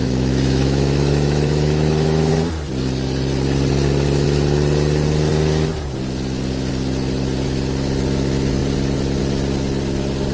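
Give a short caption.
Electric motors and gearing of a LEGO Technic RC car whining as it drives.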